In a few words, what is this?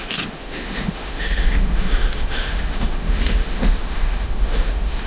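rock climber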